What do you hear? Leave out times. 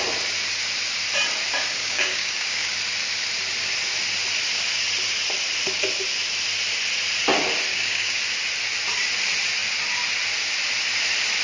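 Shredded vegetables sizzling and steaming on a hot steel flat-top griddle as stock is stirred in, a steady hiss throughout. Now and then a sharp clink of a metal spatula strikes the plate.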